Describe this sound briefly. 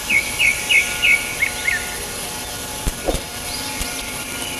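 Steady hiss of a large gas heating torch flame heating a steel pipe for bending. Small birds break in several times with short bursts of quick, high chirps, the loudest sounds present.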